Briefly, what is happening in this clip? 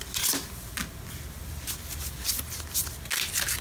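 Tarot cards being handled: drawn from a deck and laid down on a spread. There is a scatter of soft clicks and slaps of card stock.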